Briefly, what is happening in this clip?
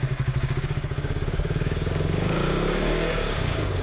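KTM Duke 200's single-cylinder engine running at low speed in a slow, pulsing beat.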